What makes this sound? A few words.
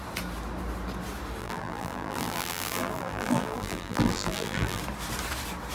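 wooden table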